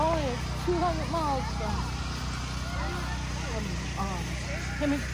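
Voices of people talking and children calling in the background, over a steady low mechanical hum like an idling engine.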